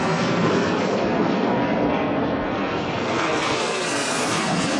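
Dassault-Dornier Alpha Jet's twin turbofan engines at high speed on a low display pass: a loud, whizzing jet rush. Its tone sweeps down and then climbs again towards a high peak near the end.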